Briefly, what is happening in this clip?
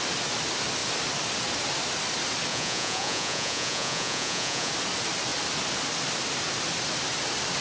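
Steady rush of falling water from a waterfall: an even hiss with no breaks or changes.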